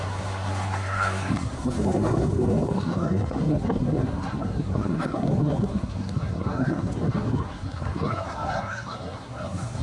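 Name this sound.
goose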